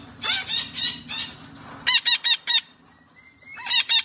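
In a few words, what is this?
parakeet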